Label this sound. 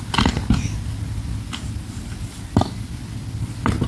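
stones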